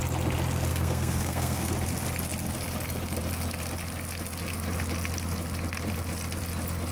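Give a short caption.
A Red Rhino 5000 mobile jaw crusher and a mini excavator working: a steady, deep diesel engine hum, with the rattle of broken concrete being crushed and pouring off the conveyor belt.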